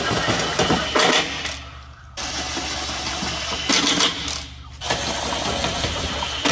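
Cordless impact wrench running bolts into a plastic underbody skid shield: stretches of the motor spinning, broken by three short, louder bursts of rapid hammering, about a second in, midway, and near the end.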